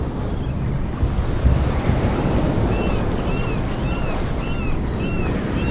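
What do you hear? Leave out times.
Small waves breaking and washing up on a sandy shore, with wind on the microphone.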